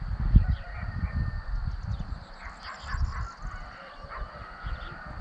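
Short animal calls, repeated several times from about two seconds in, over a low rumble that dies away at about the same time.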